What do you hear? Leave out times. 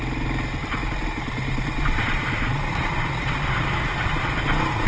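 Dirt bike engine running along a rocky trail.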